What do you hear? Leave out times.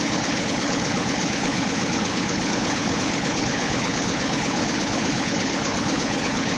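Schiffli embroidery machine running steadily, its long row of needles stitching eyelet embroidery: a fast, even mechanical clatter over a constant hum.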